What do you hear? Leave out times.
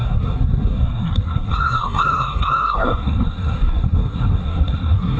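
Steady rushing noise of a dog sled running fast over snow behind a two-dog team, with wind buffeting the microphone.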